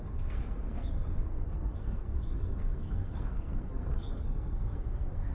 koishikawa korakuen gardens, tokyo - pond reflecting skyscrapers and white bird
garden sonority poema